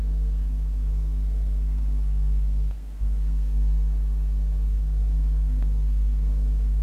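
Steady low electrical mains hum with a few higher overtones, briefly dropping away about three seconds in; two faint ticks sound in the background.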